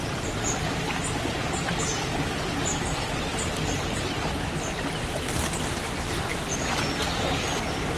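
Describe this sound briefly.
Small mountain stream flowing steadily over stones, with many short, high bird chirps scattered throughout.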